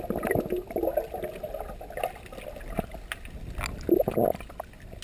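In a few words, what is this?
water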